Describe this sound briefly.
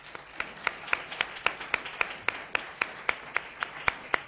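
Audience applauding, starting a moment in and swelling.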